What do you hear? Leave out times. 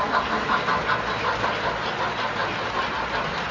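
S gauge American Flyer model freight train of coal hopper cars rolling on the layout track, the wheels running in a steady rapid clatter over the rail joints.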